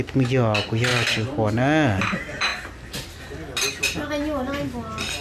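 Plates, bowls and cutlery clinking as dishes are passed and handled around a shared meal table, with people talking over it.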